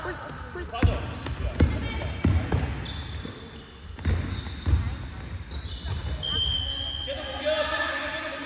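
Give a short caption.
Basketball bouncing on a wooden gym floor during play, a handful of irregular thuds.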